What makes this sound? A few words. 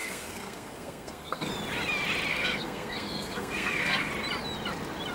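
gull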